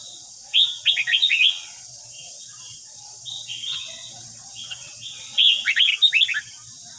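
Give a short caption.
Red-whiskered bulbul singing.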